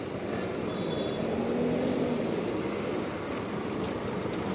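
Street traffic at a road junction: a steady rumble of vehicle engines as a bus crosses close by.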